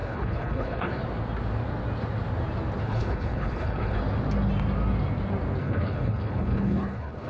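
Steady street traffic noise with a low engine hum, faint background voices, and one sharp click about a second in.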